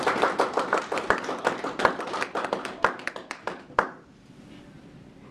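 A small audience clapping, which stops about four seconds in.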